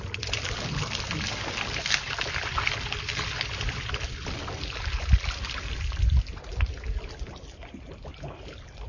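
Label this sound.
water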